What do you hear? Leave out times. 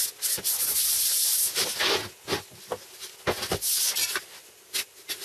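Hands rubbing and handling a white MDF board, with small scrapes and taps.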